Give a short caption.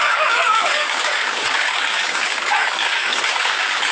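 Mechanical light-sequencing controller of a thorana running: a motor-driven contact drum turning under its metal contact fingers, with switching relays, making a dense, continuous metallic clicking and clatter.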